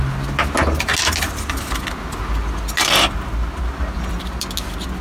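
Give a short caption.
Small metal and plastic parts clicking and clinking as they are handled and fitted together by hand.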